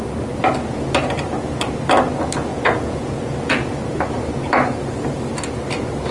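A string of about ten irregular light clicks and taps as a hand tool and small screws are worked during assembly. The sharpest click comes about five seconds in.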